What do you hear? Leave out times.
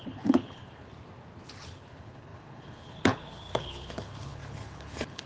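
Water tipped from a plastic bucket splashing onto a concrete roof, with a few sharp knocks.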